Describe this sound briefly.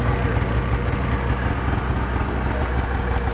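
2020 Arctic Cat Riot 800 snowmobile's two-stroke twin engine idling steadily.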